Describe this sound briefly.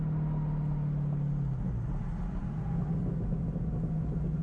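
Modified 2006 Corvette Z06's 7.0-litre LS7 V8 heard from inside the cabin while driving.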